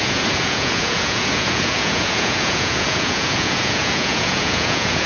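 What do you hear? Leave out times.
Waterfall running, a constant, even rush of falling water, with heavy rain falling.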